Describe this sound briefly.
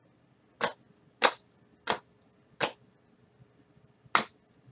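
Trading cards set down one at a time onto piles on a table, each landing with a sharp click.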